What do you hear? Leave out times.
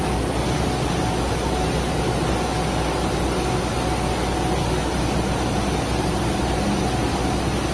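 Automatic car wash machinery running: the motors of its rotating red cloth brushes hum steadily while the brushes scrub over a van.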